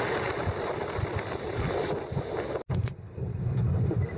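Wind rushing over the microphone with the low rumble of a boat underneath. The sound breaks off abruptly near three seconds in, then returns with less hiss and a stronger low rumble.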